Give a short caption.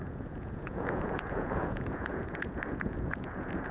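Mountain bike ridden fast down a rough dirt trail: a steady rush of tyre and wind noise with many sharp clicks and knocks as the bike rattles over bumps.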